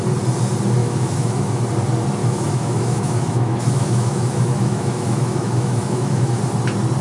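Hiss of a compressed-air spray gun over a steady low machine hum. The hiss breaks off briefly a little past halfway.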